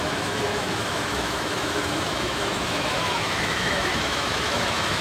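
Model train running past on the track: a steady rolling rumble and rattle of the locomotive and loaded log cars on the rails. Faint voices murmur in the background.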